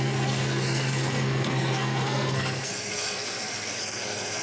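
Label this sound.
machine motor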